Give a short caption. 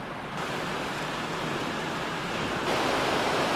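Steady rushing noise over a low hum from the open deck of a car ferry, the ship's machinery mixed with wind.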